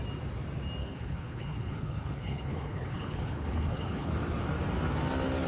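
Steady rumble of city street traffic, with a vehicle engine growing louder over the last second or so as it comes close.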